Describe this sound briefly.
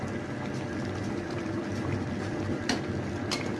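Meat curry simmering and sizzling steadily in a pot, with scattered clicks and knocks of a spatula stirring it against the pot's sides.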